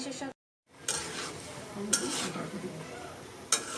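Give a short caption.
A spatula stirring and scraping chicken and chana dal in a metal karahi, with repeated scrapes against the pan over a steady frying sizzle.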